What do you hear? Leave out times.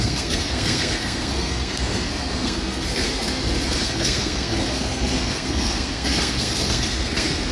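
Freight train tank cars rolling past at speed: a steady rumble of steel wheels on rail with a running clickety-clack of wheels over the rail joints.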